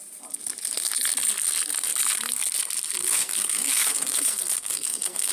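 A Topps 2018 Series One baseball card pack's shiny wrapper being opened and crinkled by hand: a loud, dense crackling that starts about half a second in and keeps on.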